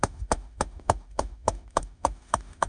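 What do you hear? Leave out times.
Puukko knife working wood.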